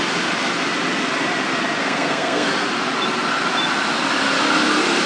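Steady background noise with a faint droning hum.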